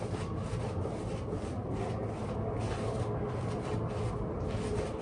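Razor scraping through lathered stubble in a series of short, faint strokes, a couple of them each second.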